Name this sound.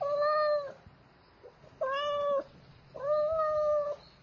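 cat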